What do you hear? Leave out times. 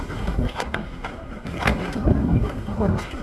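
Wind rushing over an action camera's microphone and a mountain bike's tyres rumbling over a dirt trail, with frequent knocks and rattles as the bike hits bumps on the descent.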